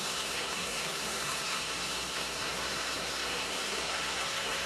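Lucas swingblade portable sawmill running steadily, its engine driving the circular blade as it saws lengthwise through a log.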